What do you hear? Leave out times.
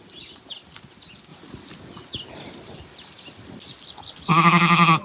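Sheep bleating as the flock walks.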